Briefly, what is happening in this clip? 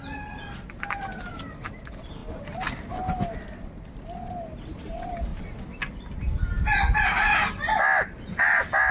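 House crows cawing harshly.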